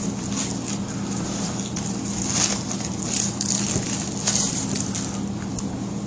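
Thin plastic protective sleeve crinkling and rustling in the hands as a smartphone is slid out of it, in irregular bursts that are loudest around the middle.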